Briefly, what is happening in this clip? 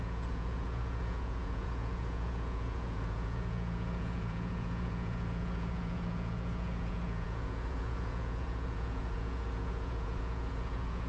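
Zetor 7341 Super Turbo tractor's turbocharged four-cylinder diesel running steadily and loudly under load, pulling a two-furrow plough.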